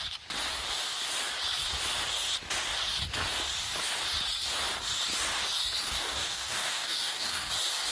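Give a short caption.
Footsteps crunching and scraping through packed snow, an irregular run of short strokes over a steady hiss.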